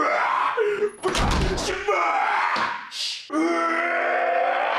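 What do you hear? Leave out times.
A man groaning and yelling in short cries.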